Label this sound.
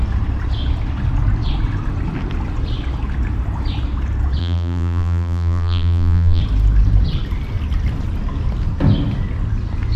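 bird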